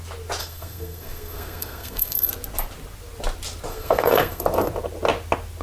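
Metal hand tools clinking and clattering as they are handled and set down: scattered sharp clinks, with a louder clatter about four seconds in.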